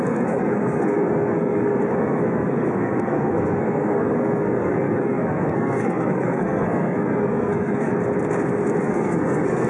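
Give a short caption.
Cabin noise of an Alitalia Airbus A319 on approach, heard from a window seat by the wing: a steady roar of airflow and engine with a constant engine hum.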